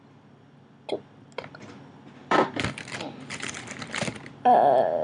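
Plastic crinkling and rustling from handling small plastic toys, starting with a few light clicks and growing into a louder stretch of crackling about halfway through. A short vocal sound from the girl comes near the end.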